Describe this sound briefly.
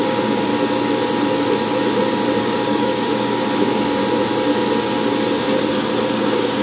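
Steady machine hum and hiss with a couple of fixed tones, unchanging throughout.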